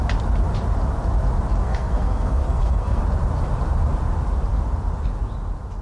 A crow crows, then a more distant jay screeches harshly before two ravens take over with their majestic croaks. This is one of my favourite bird calls, instantly recognisable. There is a softeness but these sounds carry a long distance, especially when uttered high in flight.
Deutschland, November 2021